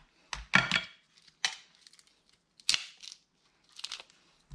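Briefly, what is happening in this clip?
Shell of a boiled lobster being cracked and pulled apart by hand to get the meat out: irregular sharp cracks and snaps.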